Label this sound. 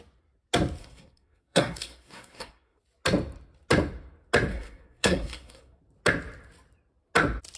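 axe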